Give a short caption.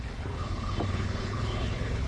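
Street traffic: a steady low rumble of passing vehicles.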